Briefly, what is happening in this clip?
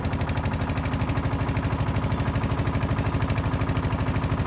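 Small fishing boat's outboard motor running steadily under way, with a fast, even beat.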